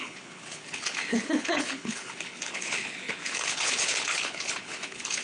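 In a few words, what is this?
tissue paper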